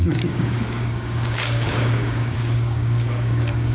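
A man chewing a mouthful of sandwich, faint mouth sounds and a few small clicks over a steady low hum, after a brief spoken 'yeah' at the start.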